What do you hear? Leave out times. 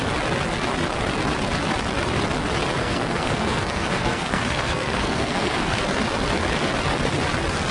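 Steady, loud rumble of wind and road noise while riding, with no distinct engine note standing out.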